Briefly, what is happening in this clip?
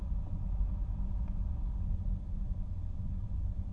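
Car driving, heard from inside the cabin: a steady low rumble of engine and tyres on the road.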